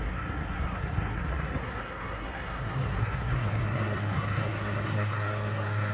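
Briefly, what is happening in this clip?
Engine of a Mastermind crop-spraying machine running.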